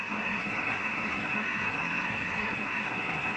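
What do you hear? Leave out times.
BMW F650 GS motorcycle engine running steadily as the bike rolls slowly, heard close up from a camera mounted on the bike.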